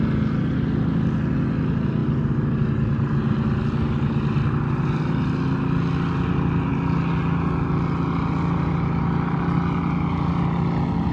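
Powerboat engines running steadily at speed, heard from on board the moving boat, with a constant rush of water and wind under the engine tone.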